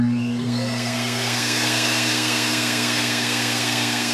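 Apollo Precision-5 Pro five-stage HVLP turbine motor starting abruptly and spinning up, its whine rising in pitch over the first second or so, then running steadily with a loud rush of air as the pressure is set to about 4 PSI.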